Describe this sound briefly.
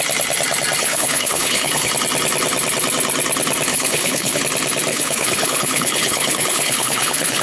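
Flame-eater (vacuum) model engine running fast and steadily on a pure-hydrogen flame, a rapid, even mechanical clatter from its valve and crank as it belt-drives a small DC motor used as a generator.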